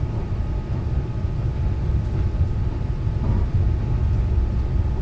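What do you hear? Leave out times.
Passenger train running along the line, heard from inside the carriage: a steady, loud low rumble with a faint steady hum above it.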